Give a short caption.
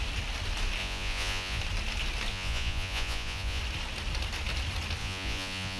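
Steady rain falling: a dense, even hiss dotted with sharp drop ticks, over a low rumble.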